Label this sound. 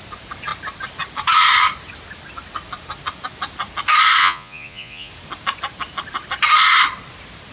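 rooster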